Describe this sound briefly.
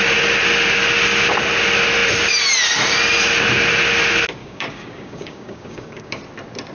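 Crosscut Solutions CS24P pop-up cut-off saw running with a steady hum.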